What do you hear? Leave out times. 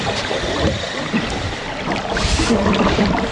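Wind buffeting the microphone and water moving around a small boat on a river.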